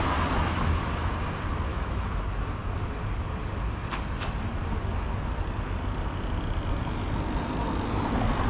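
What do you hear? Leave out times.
Motor vehicles pulling away from a crossing in city street traffic.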